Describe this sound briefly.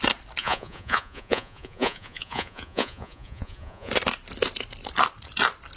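Close-miked crunchy chewing and biting of jellyfish.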